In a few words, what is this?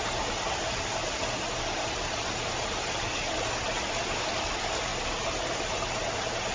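waterfall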